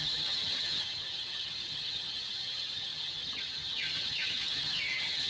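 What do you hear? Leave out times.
Outdoor ambience.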